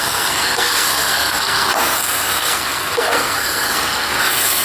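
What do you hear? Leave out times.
Chicken gizzards and diced vegetables sizzling in a frying pan while a metal spoon stirs them, its strokes scraping and tapping against the pan at irregular intervals.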